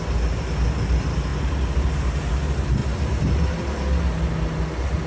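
Diesel engine of a Manitou rotating telehandler running steadily at an even, low pitch while it holds its man basket aloft.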